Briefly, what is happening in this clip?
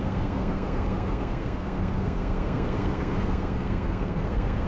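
TVS Apache RR310 motorcycle's single-cylinder engine running at a steady cruise under heavy wind rush.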